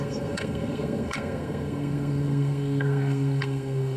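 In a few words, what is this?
motor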